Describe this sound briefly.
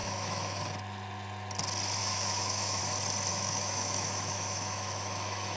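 Small lathe motor running with a steady hum while a hand-held cutting tool shapes a small wooden spike, the hiss of the cut coming and going in four passes.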